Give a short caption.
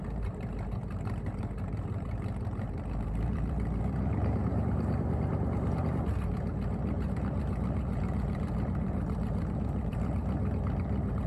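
Ford 302 small-block V8 idling through its exhaust while still cold and warming up.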